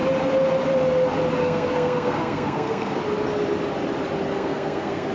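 XY-OQ-7000C automatic dental bib making machine running: a steady mechanical clatter and hum with a clear whine that drops slightly in pitch from about one and a half seconds in.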